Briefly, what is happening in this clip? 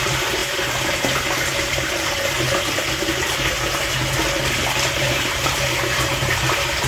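Water trickling and bubbling in a glass goldfish tank, a steady hiss with a low motor-like hum.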